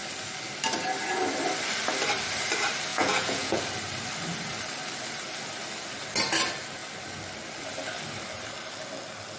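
Sliced mushrooms sizzling as they fry in oil in a non-stick pan, stirred and scraped with a spatula. A few sharp knocks of the spatula against the pan come through, the loudest a quick pair about two-thirds of the way in.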